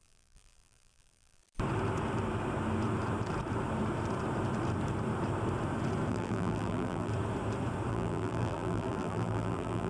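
Steady road and engine noise of a car driving on a highway, heard from inside the car as a dashcam picks it up. It starts abruptly about one and a half seconds in, after near silence.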